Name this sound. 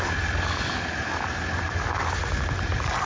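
footsteps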